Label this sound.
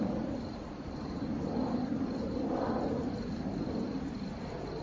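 jet engine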